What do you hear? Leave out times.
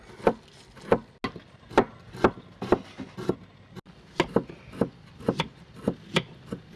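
Kitchen knife chopping onion on a thick wooden chopping board.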